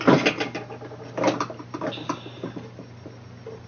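Small clicks and clatters of makeup containers and brushes being rummaged through while she searches for a brush and highlighter, coming in irregular clusters, with a brief high squeak about halfway.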